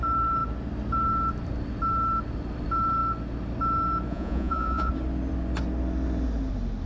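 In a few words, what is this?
excavator alarm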